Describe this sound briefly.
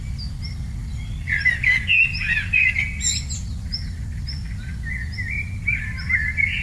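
Songbirds singing.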